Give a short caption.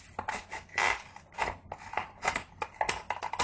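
Scissors cutting through the thin plastic of a 2-liter soda bottle.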